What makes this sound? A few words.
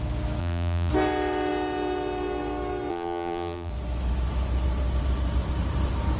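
train horn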